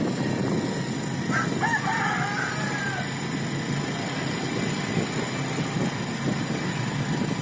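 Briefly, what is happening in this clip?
Small motorcycle engine running with steady wind and road noise while riding along.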